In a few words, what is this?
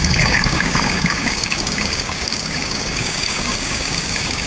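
scuba bubbles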